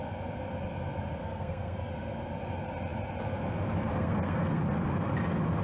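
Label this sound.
furnace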